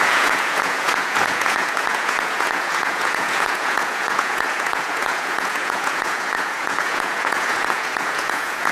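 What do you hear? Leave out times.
Audience applauding.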